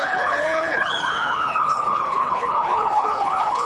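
Two emergency-vehicle sirens sounding together. One is a slow wail that rises, then falls steadily; the other is a fast yelp sweeping up and down about three to four times a second.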